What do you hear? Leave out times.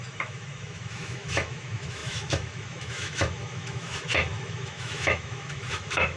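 Chinese cleaver slicing a potato on a thick wooden chopping block.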